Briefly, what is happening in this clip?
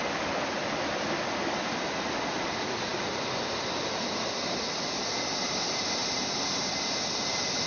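Rapids on a rainforest river in flood, bank to bank after heavy rain: brown floodwater rushing and churning in a steady, loud rush.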